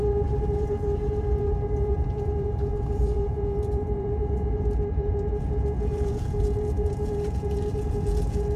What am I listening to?
Sound effects > Other mechanisms, engines, machines
Bus noises
Coach trip sound of screeching breaks?
Bus, coach, driving, breaks, Screeching, drive